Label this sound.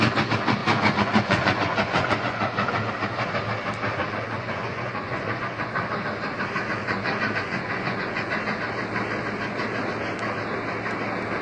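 steam locomotive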